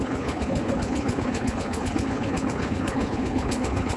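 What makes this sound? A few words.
boat engine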